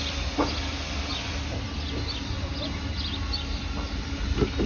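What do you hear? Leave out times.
Garden ambience: scattered bird chirps over a steady low hum.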